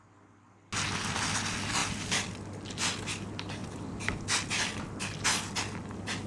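Ramen noodles boiling in a stainless steel pan of water, with a steady bubbling hiss and long wooden chopsticks stirring them, clicking and scraping against the pan. The sound begins abruptly about half a second in.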